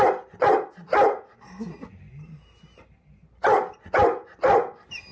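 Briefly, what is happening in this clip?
A dog barking repeatedly in shelter kennels, in bouts of two or three barks separated by short pauses.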